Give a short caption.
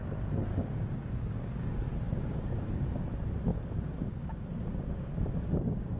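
Wind buffeting the microphone over the steady running of a motorcycle engine on the move, with surrounding road traffic.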